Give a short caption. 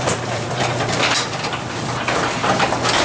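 Automatic garage door opener running as it lowers a sectional garage door: a steady motor hum with the door rattling along its tracks.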